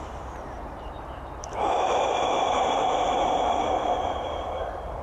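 A long, forceful breath out through the mouth that starts suddenly about one and a half seconds in and fades away over about three seconds, emptying the lungs as far as possible.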